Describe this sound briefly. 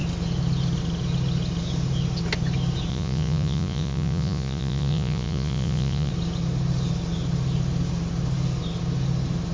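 An idling car engine gives a steady low hum that pulses regularly.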